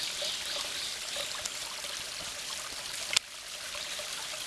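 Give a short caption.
A small waterfall trickles and splashes down a rock face into a shallow rocky stream as a steady rush of water.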